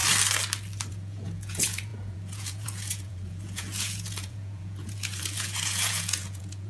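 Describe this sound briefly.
Plastic cling film crinkling and rustling in irregular bursts as a sheet is spread over soft chocolate cake dough and pressed down by hand, with a steady low hum underneath.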